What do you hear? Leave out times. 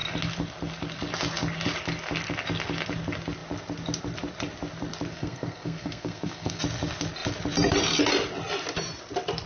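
Unniyappam frying in oil in a metal unniyappam pan, a steady sizzle throughout.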